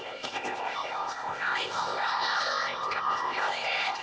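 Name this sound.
voices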